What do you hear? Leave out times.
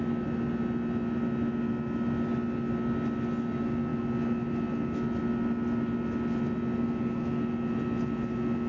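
Airbus A320-214's CFM56-5B turbofan engines heard from inside the cabin during the climb: a steady drone with a strong low hum and a few fainter higher tones over a constant rush of air.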